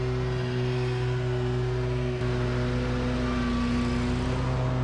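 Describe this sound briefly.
Stand-on zero-turn lawn mower's engine running steadily while cutting grass, its pitch wavering slightly with load.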